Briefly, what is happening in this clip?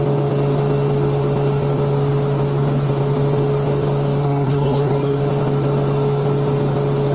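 Diesel-electric locomotive running light.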